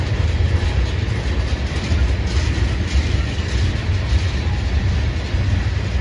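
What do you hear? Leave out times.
Freight cars of a long Union Pacific train rolling past close by: a steady low rumble of wheels on rail.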